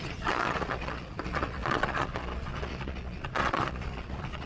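Hot Wheels blister-card packages rustling and knocking together as they are flipped through on a peg hook, in three short bursts a second or two apart.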